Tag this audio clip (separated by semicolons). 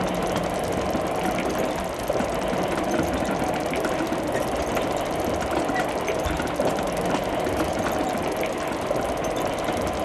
machine; squeaky; mechanical; tank; motorized